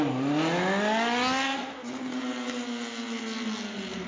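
Sport motorcycle accelerating past, its engine note climbing with the revs. About two seconds in the note breaks at a gear change and gets quieter, then holds steady and slowly falls as the bike pulls away.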